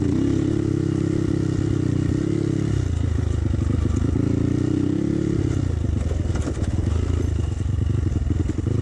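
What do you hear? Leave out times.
Kawasaki KLX 140G dirt bike's single-cylinder four-stroke engine running under load on a trail, revs rising and falling over and over as the throttle is opened and closed.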